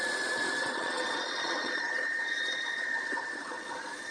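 Small handheld belt sander running against the corner of a pine board, a steady high motor whine over the rasp of the belt on the wood. Near the end the whine dips briefly in pitch and comes back up.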